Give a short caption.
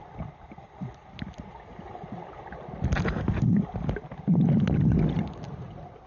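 Scuba diver's exhaled bubbles heard underwater.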